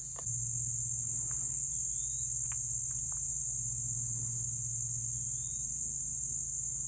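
Steady high-pitched chorus of insects, an unbroken shrill drone, over a low steady hum that gets a little louder about half a second in.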